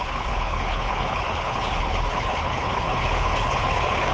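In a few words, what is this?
diesel locomotive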